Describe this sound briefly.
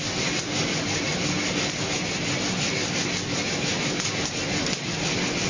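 Coffee beans rasping and rattling as they are shaken back and forth in a hand-held mesh roaster over a gas flame, in a steady rhythm.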